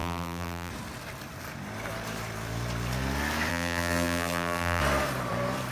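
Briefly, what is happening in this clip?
Small engine of a homemade three-wheeled motor trike revving up and down as it is ridden.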